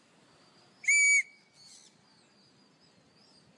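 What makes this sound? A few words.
parrot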